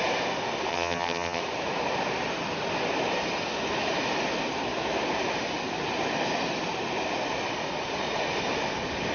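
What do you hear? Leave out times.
Steam locomotive Royal Scot No. 46100, a three-cylinder 4-6-0, and its train approaching and passing.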